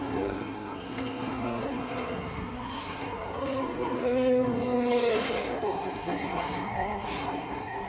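Sotetsu 8000-series electric train heard on board, its VVVF inverter and traction motors whining in several tones that fall steadily in pitch as the train slows. Underneath is a low running rumble, with a few brief knocks from the wheels.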